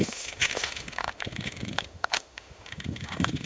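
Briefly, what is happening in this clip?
Wind buffeting the microphone in irregular gusts, with scattered crackles and clicks.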